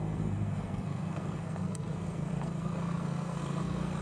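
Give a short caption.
A vehicle's engine running steadily over road noise while driving on a rough, broken road.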